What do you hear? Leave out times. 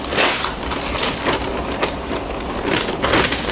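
Paper rustling and crinkling as a large folded paper instruction leaflet is handled and folded, with irregular sharp crackles.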